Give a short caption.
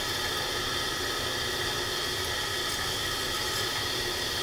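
Propane camp stove burner running steadily under a pot.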